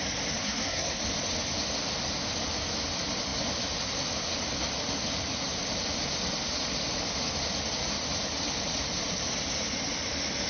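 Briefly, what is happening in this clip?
A vehicle running steadily.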